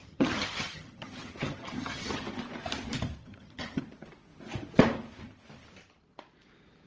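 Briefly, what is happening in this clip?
Cardboard shoebox being handled.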